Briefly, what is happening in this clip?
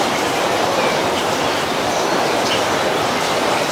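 Steady hiss of rain.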